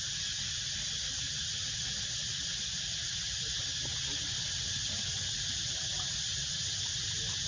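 Insects buzzing as a steady high-pitched chorus, with a low rumble underneath.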